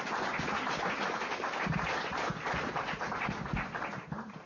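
A small audience applauding, the clapping dying away near the end, with a few low thumps mixed in.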